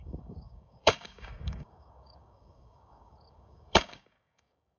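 Two shots from a GSG 1911 pistol chambered in .22 LR, about three seconds apart, each a short sharp crack, over a low rumble.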